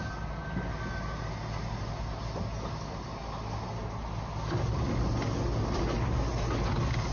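Running sound inside a Kintetsu 1620 series electric train car: a steady rumble of wheels on rail with a faint steady whine at first. About four and a half seconds in it grows louder with a run of clattering as the wheels pass over track joints.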